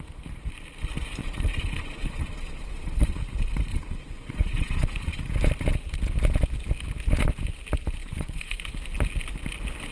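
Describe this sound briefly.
Riding a mountain bike on a gravel track: wind buffeting the microphone over a low rumble of tyres on gravel, with frequent small knocks and rattles from the bike.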